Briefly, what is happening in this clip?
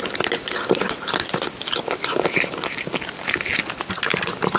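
A person chewing raw cucumber: irregular crisp crunches.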